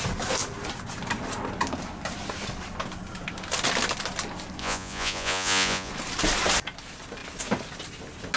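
Groceries in a mesh bag and a backpack being handled, rustling with a few knocks and a dull thump near the end.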